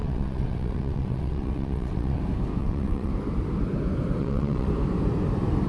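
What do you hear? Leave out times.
Steady low drone of a passenger ferry's engines and deck machinery.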